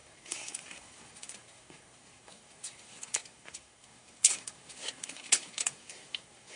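Irregular sharp clicks and clinks of rock-climbing gear, metal carabiners and quickdraws knocking together, as a climber moves up a rock face. A few loud clinks come in the second half.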